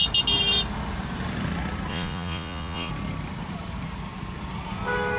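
Vehicle horns in busy city traffic, heard from inside a car's cabin: a loud, high-pitched horn toots several times in quick succession at the start, over a steady low rumble of engines, and a lower two-tone horn begins a long blast near the end.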